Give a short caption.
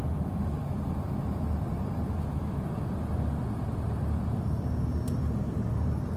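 Steady low rumble of an airliner cabin in flight on approach: engine and airflow noise heard from inside the cabin.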